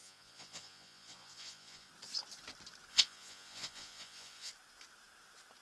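Light scattered knocks and taps of someone stepping down a sailboat's wooden companionway into the cabin, with one sharp click about halfway through, over a faint steady high hiss.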